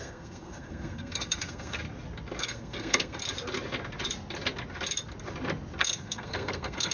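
Ratchet wrench clicking in short runs and metal tools clinking as a 14 mm exhaust flange nut is undone, a combination spanner holding the bolt.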